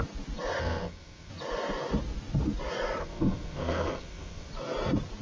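Barn owl nestlings making their hissing, snore-like begging calls for food, about one a second, the first the loudest.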